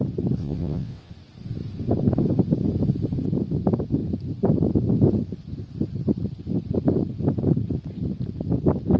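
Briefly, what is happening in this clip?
Gusty wind rumbling on the microphone, with rustling as a cast net is hauled in by hand from a pond.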